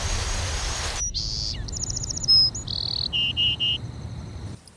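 A steady rushing noise cuts off about a second in. Then comes a run of high bird and insect chirps: a falling sweep, a quick trill, a short whistle and three short repeated notes, fading out near the end.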